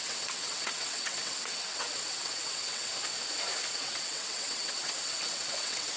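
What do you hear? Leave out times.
A hoe chopping into soil as a trench is dug.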